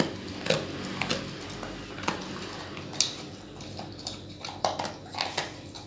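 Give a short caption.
A dog eating dry kibble from a bowl: irregular crunching and chewing, with kibble and teeth clicking and rattling against the bowl.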